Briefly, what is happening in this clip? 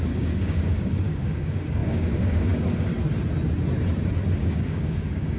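Coal hopper cars of a freight train rolling past close by, their steel wheels on the rails making a steady heavy rumble with clattering over the rail joints.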